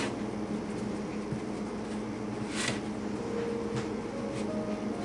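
Steady low hum with a few soft, brief rustling sounds as hands press and crimp the edge of whole wheat pizza dough on a pizza pan.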